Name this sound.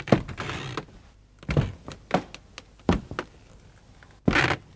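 knocking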